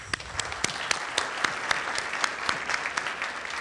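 An audience applauding, with many sharp individual claps standing out. It starts suddenly and eases off near the end.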